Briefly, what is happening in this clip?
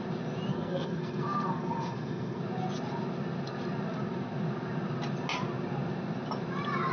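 Kitchen knife slicing a cucumber on a cutting board.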